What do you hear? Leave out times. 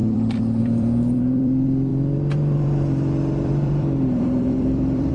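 6.7 L Cummins diesel of a 2014 Ram 2500 with a straight-pipe 5-inch exhaust, heard from inside the cab as the truck accelerates. The engine drone climbs in pitch and drops at each upshift.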